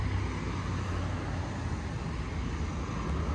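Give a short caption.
Road traffic on a city avenue: cars passing in waves, swelling louder several times, with a heavier engine rumble in the latter half.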